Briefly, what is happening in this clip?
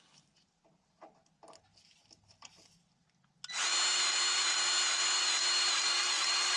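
A few light clicks and handling noises.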